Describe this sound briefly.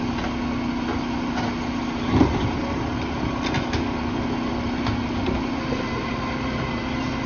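Mack LR garbage truck's engine running steadily while it stands with its Labrie side-loader body and Rotac cart tipper working, broken by several sharp clunks and bangs of carts and the tipper against the body.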